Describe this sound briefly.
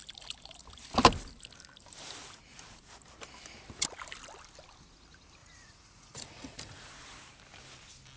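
Kayak paddle strokes swishing and splashing through shallow water.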